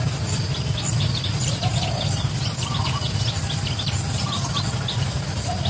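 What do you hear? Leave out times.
Outdoor bird ambience.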